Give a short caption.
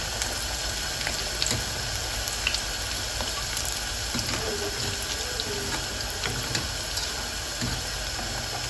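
Sticks of cheese-and-parsley dough frying in hot vegetable oil: a steady sizzle with scattered pops and crackles.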